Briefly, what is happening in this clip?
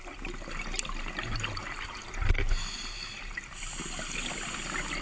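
Scuba regulator breathing heard underwater through a camera housing.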